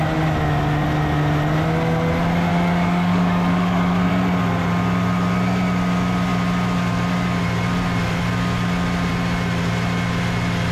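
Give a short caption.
1979 Scorpion TKX 440 Whip snowmobile's two-stroke engine running under load as the sled breaks trail through deep snow, heard from the hood.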